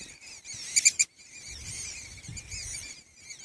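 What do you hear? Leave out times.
Birds calling high-pitched and rapidly, over and over, with wind buffeting the microphone in gusts.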